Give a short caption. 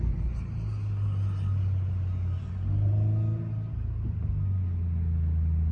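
Toyota GR86's 2.4-litre flat-four engine running under way, with road noise; the engine note changes pitch several times as the car speeds up and eases off in traffic.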